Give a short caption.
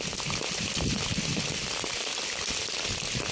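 Rain falling on a wet asphalt path and its puddles, many separate drops pattering over a steady hiss.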